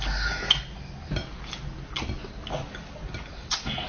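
Close-up eating sounds: scattered wet clicks and smacks of mouth and fingers as rice with stew is chewed and scooped up by hand.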